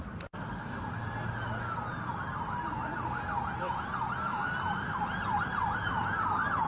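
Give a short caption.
Emergency vehicle sirens passing on a city street.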